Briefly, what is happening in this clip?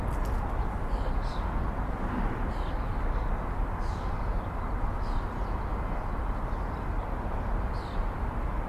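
Steady low rumble of city traffic.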